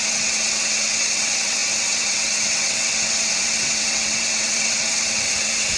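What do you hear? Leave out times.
Electric motor of an upholstery-cleaning machine running steadily: a constant high whine and hiss over a low hum.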